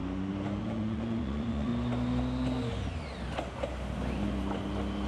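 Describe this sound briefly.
Diesel regional multiple-unit train pulling away.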